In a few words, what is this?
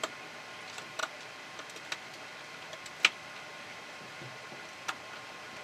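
brayer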